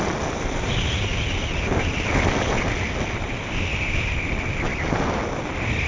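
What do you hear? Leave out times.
Wind rushing and buffeting over the camera microphone of a skier descending a piste, with the hiss of skis on snow swelling and easing through the turns.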